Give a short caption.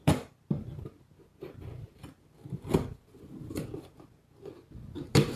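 Box cutter cutting and scraping along the packing tape and cardboard of a shipping box.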